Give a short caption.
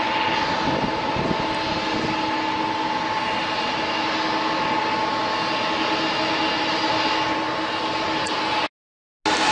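Airliner turbines running steadily across an airport apron.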